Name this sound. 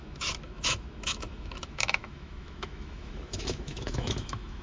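ratchet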